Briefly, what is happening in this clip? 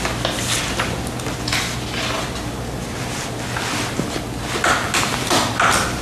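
Paper documents being handled while they are read and signed: faint rustling of pages over a low room hum.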